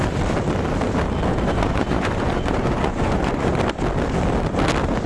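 Loud, steady wind buffeting on the microphone of a scooter rider on the move.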